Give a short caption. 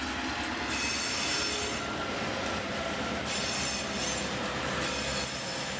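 Two Victorian Railways B class diesel-electric locomotives passing close with a freight train.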